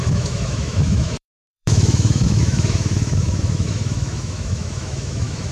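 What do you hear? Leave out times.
Outdoor background noise.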